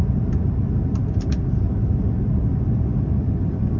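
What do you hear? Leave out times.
Steady airliner cabin noise: a loud, even low rumble of the jet engines and airflow.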